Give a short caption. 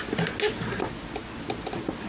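Raindrops dripping close to the microphone.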